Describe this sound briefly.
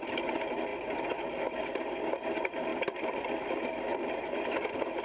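Side-delivery hay rake working through hay: a steady, loud rattle and clatter of its reel, tine bars and metal frame.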